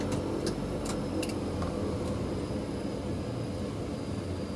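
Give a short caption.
DHC-6-300 Twin Otter's PT6A turboprop engines winding down after shutdown, heard from inside the cabin: a steady hum under several high turbine whines that slowly fall in pitch and grow quieter.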